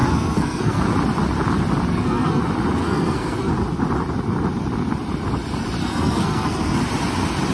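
Small ocean waves breaking and washing up a sandy beach, with wind buffeting the microphone in a steady low rumble.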